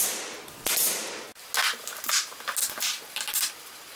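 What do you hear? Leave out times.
Sharp knocks and clicks of wooden jig pieces and one-handed bar clamps being set down and clamped onto a glass sheet, the first few ringing briefly.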